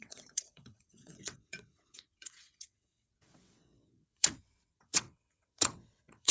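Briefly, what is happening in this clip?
Glossy slime being kneaded, folded and stretched by hand.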